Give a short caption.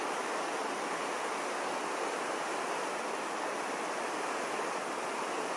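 Shallow, stony stream running over rocks and pebbles: a steady rush of water.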